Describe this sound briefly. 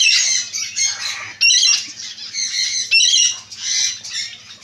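Mixed flock of birds chirping and squawking.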